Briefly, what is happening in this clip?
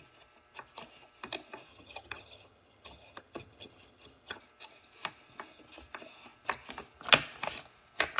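Plywood spur gears clacking as their wooden teeth mesh and turn.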